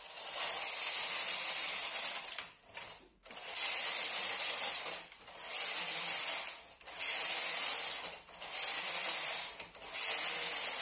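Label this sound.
knitting machine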